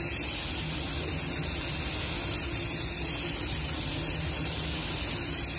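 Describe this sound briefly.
Automotive paint spray gun spraying a coat of red basecoat: a steady hiss of compressed air and atomised paint.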